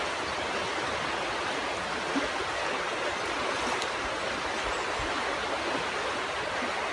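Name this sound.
stream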